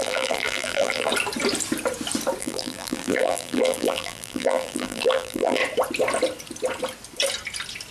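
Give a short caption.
Engine coolant poured from a jug into a plastic spill-free funnel on the radiator, topping off the cooling system.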